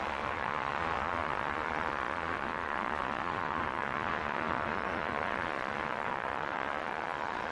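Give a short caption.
Jet engines of an Airbus A320-family airliner rolling on a runway, heard from a distance as a steady rushing noise.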